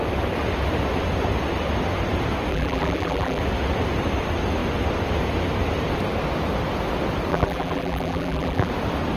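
Steady, even rushing noise with no breaks or rhythm.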